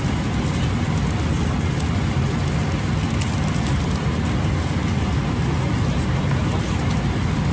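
Steady low roar of a jet airliner's cabin in flight: engine and airflow noise. Light rustling and ticks of food packaging being handled on the tray table.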